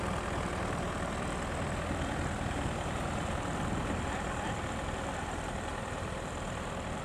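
Diesel engine of a 102-horsepower rice combine harvester idling steadily during refuelling.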